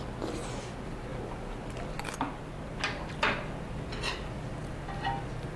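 Metal spoon and chopsticks clinking and scraping against dishes during a meal, with about half a dozen short, sharp clinks through the middle over a steady low hum.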